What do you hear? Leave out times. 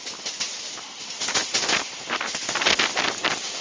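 Mumbai suburban local train running at speed, its wheels clattering over rail joints and points in a steady stream of sharp clicks, with air rushing past the open doorway.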